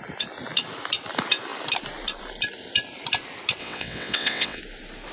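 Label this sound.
hand tool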